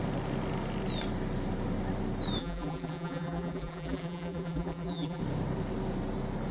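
A steady, high-pitched insect chorus with a fast pulse. Four short falling chirps sound over it, one every second or two.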